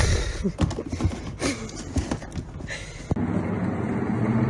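Irregular knocks and scuffling, then, about three seconds in, the steady rumble of a cat exercise wheel spinning under a running cat.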